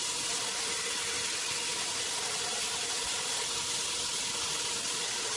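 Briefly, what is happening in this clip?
Belt grinder running steadily while a steel knife blade is ground freehand against its abrasive belt to cut the bevel: a high hiss over a steady motor hum.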